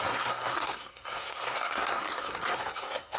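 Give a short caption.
Small plastic parts bags and Lego pieces being handled.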